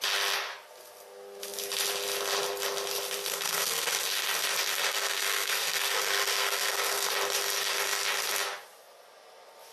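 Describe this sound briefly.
Stick arc welding on a homemade AC welder built from microwave-oven transformers, the arc crackling with a steady buzz while drawing about 60–70 amps.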